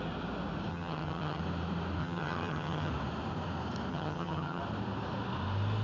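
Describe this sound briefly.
Loud, steady city street traffic and construction-site din.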